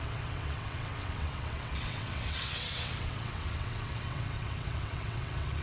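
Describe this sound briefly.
An engine hums steadily.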